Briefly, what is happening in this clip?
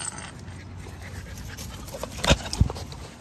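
XL bully puppy panting.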